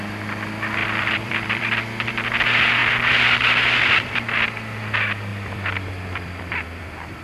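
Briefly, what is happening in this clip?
Honda CBF600S inline-four engine heard from an onboard camera while riding.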